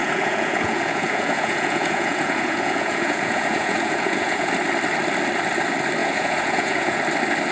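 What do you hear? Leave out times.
Rainwater runoff falling over a small earthen drop in a muddy gully and splashing into a pool below: a steady rushing splash of water.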